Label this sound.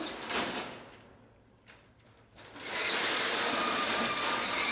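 roller shutter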